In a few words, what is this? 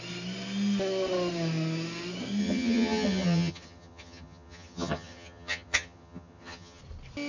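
rotary tool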